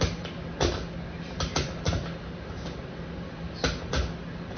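Kitchen clatter: a string of short, irregular knocks and clinks from dishes and utensils being handled, about nine in five seconds, over a steady low hum.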